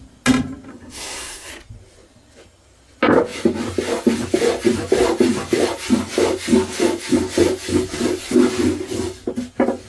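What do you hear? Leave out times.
Rough rubbing and scraping strokes in a quick, irregular run.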